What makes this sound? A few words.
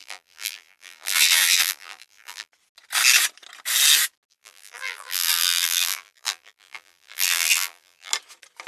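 reciprocating saw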